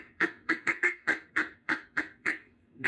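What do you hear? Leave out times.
Acrylic big bore mallard duck call blown in a quick run of about a dozen short, clipped hicks.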